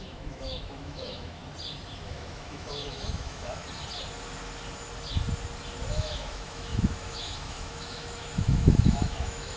sounds right in the center of a small town. There is a restaurant in the background, someone is renovating next door, birds are singing, and somewhere a child is crying.
record by my phone poco f2